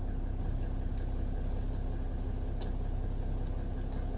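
Car engine idling, a steady low hum heard inside the cabin, with a couple of faint ticks near the end. No bass test tone is playing.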